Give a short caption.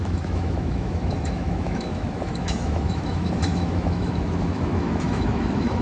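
Steady low rumble of city street traffic.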